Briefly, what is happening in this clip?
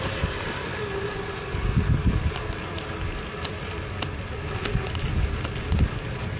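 Electric motor and drivetrain of an RC rock crawler on track conversions, a steady whine whose pitch drifts a little with throttle as it crawls up a dirt hill.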